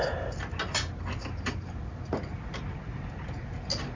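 A few faint, sharp clicks and light rattles of plastic 4-pin drive power connectors and their cables being handled inside an open computer case.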